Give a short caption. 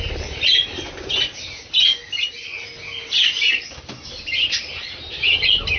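A flock of budgerigars chattering.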